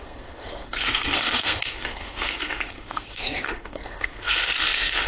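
Rustling and tearing of leaves and stems being handled: two short rustling bursts, about half a second in and again near the end, with small clicks between.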